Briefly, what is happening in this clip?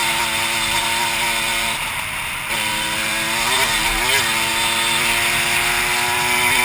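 2006 Suzuki RM125's 125cc two-stroke single-cylinder engine under riding load.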